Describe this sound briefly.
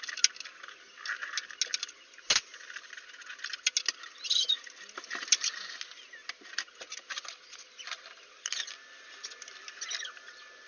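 Irregular metal clinks, taps and scrapes of hand work on a motorcycle's front fork: the fork tube and its fittings being handled at the steering head, with tools knocking against metal.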